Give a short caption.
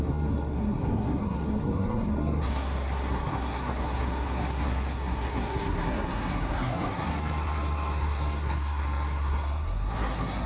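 Automated side-loader garbage truck's engine running, its pitch stepping up and down several times, with a faint high whine gliding over it.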